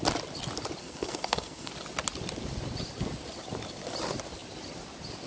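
Outdoor background noise: a low, uneven rumble with a few sharp clicks scattered through it.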